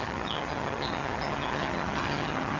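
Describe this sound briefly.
Small birds chirping in short, irregular bursts over a steady background rumble.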